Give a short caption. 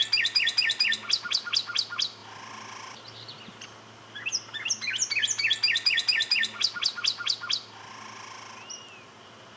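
Northern cardinal singing.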